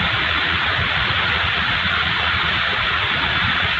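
Steady background hiss with a low rumble underneath, even throughout, with no distinct sounds in it.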